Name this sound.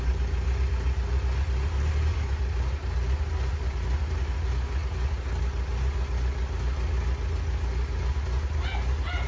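motorcycle engine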